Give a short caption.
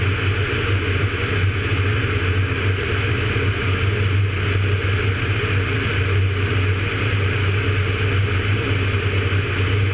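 Van's RV-9A light aircraft in cruise: its piston engine and propeller give a steady, unchanging drone with a low hum under a rushing hiss of airflow.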